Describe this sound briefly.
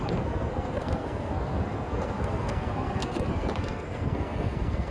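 Steady low rumble of wind buffeting the microphone, with a few light clicks of handling noise.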